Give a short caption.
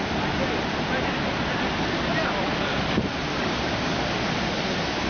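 Steady rushing of a massive waterfall close at hand, water pounding into the river below and throwing up spray, with wind on the microphone.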